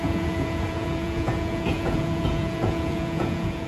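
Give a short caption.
Heritage passenger train rolling slowly out of a station, heard from the carriage window.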